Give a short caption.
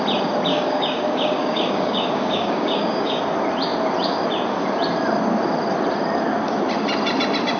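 Insects calling steadily with high constant tones over a low background hiss, while a bird gives several runs of quick repeated trilled notes.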